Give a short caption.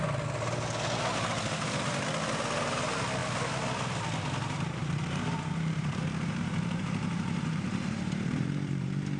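ATV engines, a Suzuki King Quad among them, revving up and down again and again as the quads churn through deep mud.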